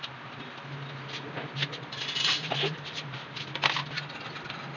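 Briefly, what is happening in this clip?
A wire fan guard being handled and worked with a hand tool.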